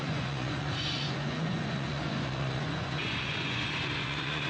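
Radio-controlled model trucks running, a steady mechanical drone with a brief higher whine a little under a second in.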